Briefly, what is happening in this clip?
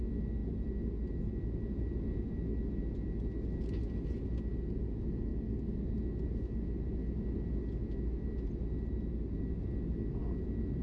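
Jet airliner cabin noise in flight: a loud, even rumble of the engines and airflow, with a thin steady high whine above it.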